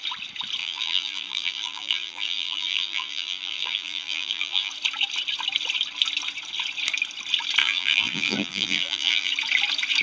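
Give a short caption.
Water swirling and draining down the central whirlpool of a clear cylindrical vortex water fountain: steady running and trickling water, with a couple of brief deeper gurgles.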